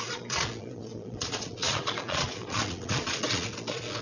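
Large kitchen knife cutting through a raw green cabbage: about ten crisp crunching cuts, each ending on the chopping board, coming quicker after the first second and a half.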